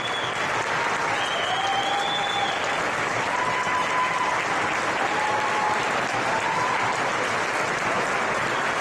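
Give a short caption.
Audience applauding steadily.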